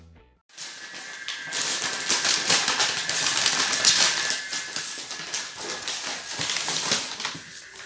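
Brown kraft paper wrapping crinkling and tearing as it is pulled off a cardboard box: a dense run of crackles that starts about a second in and eases toward the end.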